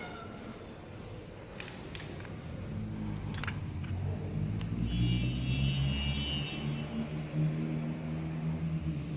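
Low rumble of a motor vehicle's engine passing outside, swelling from about two and a half seconds in and holding steady. A few light clicks come before it.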